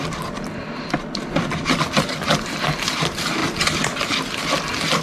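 Wire whisk beating batter in a stainless steel bowl: rapid, irregular clicking and scraping of the tines against the metal, a little busier from about one and a half seconds in.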